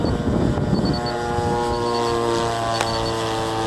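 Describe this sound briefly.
RC model warplane's motor and propeller running steadily as the plane flies overhead, a held pitched drone.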